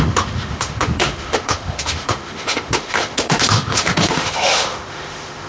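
A football being juggled on the foot: a quick, irregular run of sharp taps of the ball off the shoe, then a cluster of louder knocks and a brief scrape about three and a half to four and a half seconds in as the player falls onto the paving stones.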